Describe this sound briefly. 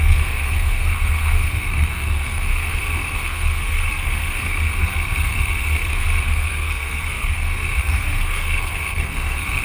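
Car driving at road speed, heard through a camera mounted outside the car: a steady low rumble of wind buffeting the microphone along with road and engine noise.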